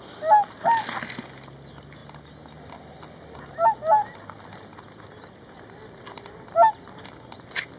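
Whooper swans honking: short calls, mostly in pairs, coming four times a few seconds apart. One sharp click sounds near the end.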